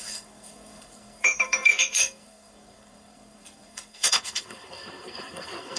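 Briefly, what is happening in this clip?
Steel parts clinking and ringing against a milling machine vise as they are set in place.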